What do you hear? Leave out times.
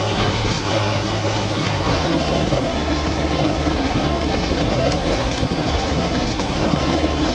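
A Volvo B7TL double-decker bus on the move, heard from inside: engine and running noise topped by the loud whine of its cooling fan.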